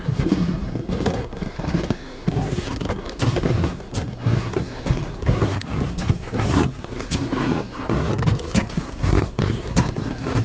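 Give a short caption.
Footsteps crunching through dry, wind-packed snow in quick irregular steps, with clothing rustle.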